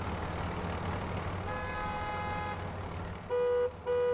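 A vehicle horn honks three times over a steady low rumble: a softer honk lasting about a second, about two seconds in, then two short, loud blasts in quick succession near the end.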